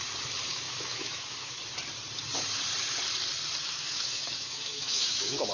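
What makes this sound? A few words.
frying food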